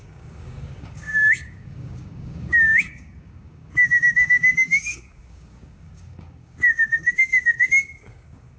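A person whistling, four high whistles: two short upward ones, then two longer ones that flutter rapidly.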